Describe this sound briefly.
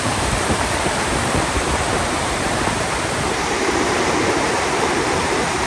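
Steady rushing of white-water rapids on the Una River, an even, unbroken wash of water noise.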